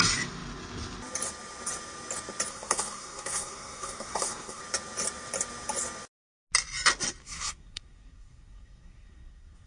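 Metal spatula scraping and clinking against a stainless steel frying pan, stirring a thick prawn sambal with quick repeated strokes. The strokes break off for a moment, resume briefly, then stop.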